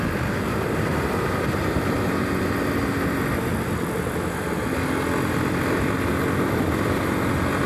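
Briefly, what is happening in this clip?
Motorcycle underway on the highway: the engine running steadily under heavy wind rush.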